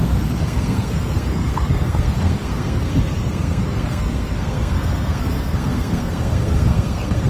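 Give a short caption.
Steady city road traffic, cars passing on a multi-lane street.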